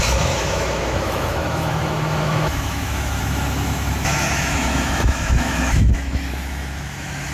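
A 2003 Ford Windstar's V6 engine idling steadily just after being started. There are two short low thumps late on, the second louder.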